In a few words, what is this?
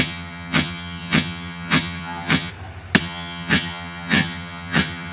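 hammer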